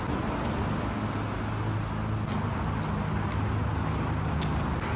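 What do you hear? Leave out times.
A steady high-pitched insect drone, such as crickets or katydids, over a low continuous hum.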